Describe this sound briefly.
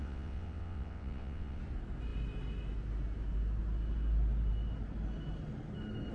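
Street traffic with a steady low rumble.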